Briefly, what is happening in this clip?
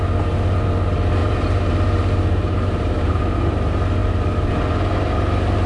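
40 hp outboard motor running steadily at speed, pushing the boat through open water, with the rush of water and wind along the hull.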